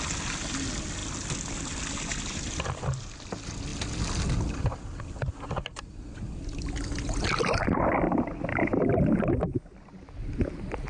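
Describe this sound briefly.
Wind and running noise aboard a small fishing boat.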